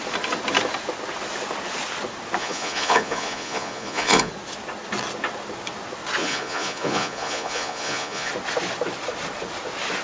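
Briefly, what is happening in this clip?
Gloved hands rubbing and wiping the metal head of an old treadle sewing machine with a cloth.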